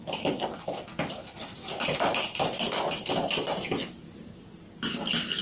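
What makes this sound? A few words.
spoon stirring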